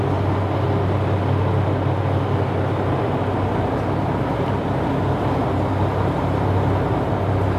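KiHa 183-series diesel railcar standing at a platform with its engines idling: a steady drone with a low, even hum.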